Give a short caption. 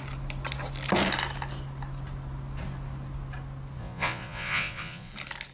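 Cat pawing at a small cardboard box: paper-and-card rustling and scraping.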